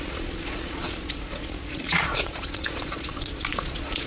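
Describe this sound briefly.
Close-up eating sounds of soft dal khichdi eaten by hand: wet chewing and lip smacks, with fingers squishing and mixing the rice and lentils.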